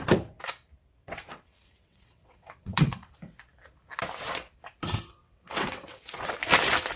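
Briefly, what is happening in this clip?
Plastic food packaging crinkling and rustling in bursts as a pack of frozen baby octopus is opened and handled.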